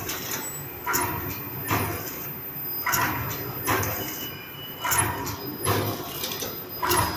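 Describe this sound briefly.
Small vertical powder stick-bag packing machine running.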